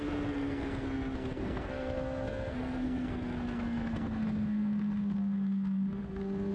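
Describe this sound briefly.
Four-cylinder sport bike engine running under way, with wind and road noise.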